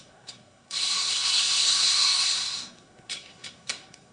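Cordless power driver running a rocker-box bolt down on a Harley-Davidson Twin Cam engine: a motor whine that winds up about a second in, holds for about two seconds, then winds down. A few light clicks follow near the end. The bolt is being drawn down while the lifters are still pumped up, not bled down.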